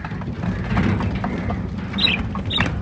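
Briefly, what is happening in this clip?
Budgerigars in a wire aviary cage.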